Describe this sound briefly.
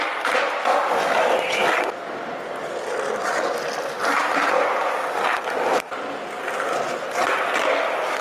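Skateboard wheels rolling on ramps and concrete, with sharp clacks of the board popping and landing. The sound changes abruptly several times where different runs are spliced together.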